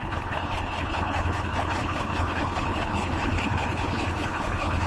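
A steady engine hum, like an idling motor, is the loudest sound, with water from a hose splashing into a plastic drum around a dog being bathed.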